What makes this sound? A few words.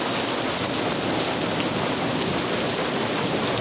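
rain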